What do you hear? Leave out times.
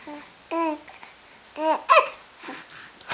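Two infants babbling to each other in short, high, gliding coos and squeals.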